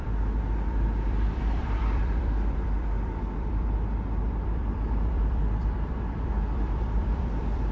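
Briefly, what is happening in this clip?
Car cabin noise while driving: a steady low rumble of engine and tyres on the road. A few brief louder sounds rise above it from time to time.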